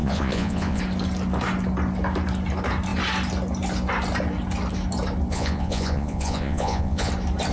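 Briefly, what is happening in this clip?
Two-week-old puppies whimpering.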